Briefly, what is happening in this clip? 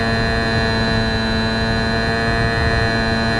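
HobbyZone Champ micro RC plane's small electric motor and propeller whining steadily, heard loud and close from a camera on board, over a rushing noise.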